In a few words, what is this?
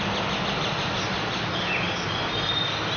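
koel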